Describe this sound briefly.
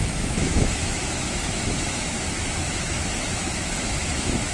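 Athirappalli waterfall: a steady rush of falling water crashing onto rock.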